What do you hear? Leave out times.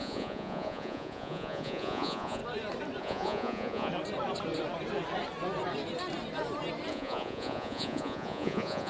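Steady chatter of many spectators talking over one another, with no single voice standing out.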